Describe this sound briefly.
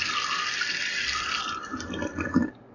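Water from a Moen pull-down kitchen faucet running out of the sprayer head into the sink.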